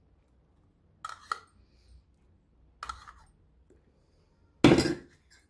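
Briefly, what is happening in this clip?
A metal spoon clinking and scraping against plastic bowls as milk is spooned over fruit. There are several separate short clinks and scrapes.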